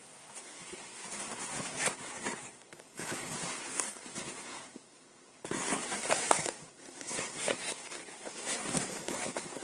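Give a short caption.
Close rustling and scraping handling noise in three stretches.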